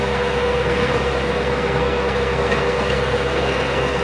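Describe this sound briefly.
Distant farm tractor engine running at a steady speed as it pulls a field implement across tilled ground: an even drone with a steady hum.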